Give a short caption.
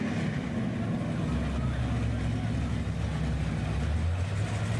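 Car engine revving repeatedly, its pitch climbing and dropping several times.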